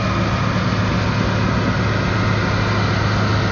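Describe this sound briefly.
Cat D6H Series II bulldozer's diesel engine running steadily under load as the dozer works and climbs a dirt pile.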